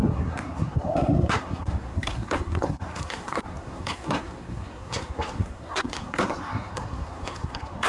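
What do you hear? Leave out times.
Skateboards on a concrete skatepark.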